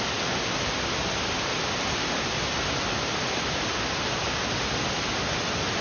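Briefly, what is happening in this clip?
Kapuzbaşı waterfall: a steady rush of falling water.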